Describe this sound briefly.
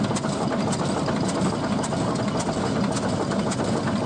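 1924 National petrol/paraffin single-cylinder stationary engine running steadily, belted to a small pump.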